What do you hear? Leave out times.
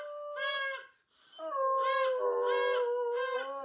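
A hound howling in long held notes while a child blows short repeated notes on a toy harmonica; both are loud and full of overtones.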